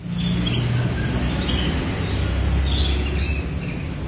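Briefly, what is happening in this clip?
Canaries giving short, sharp chirping calls, one after another at irregular intervals, over a low steady background rumble.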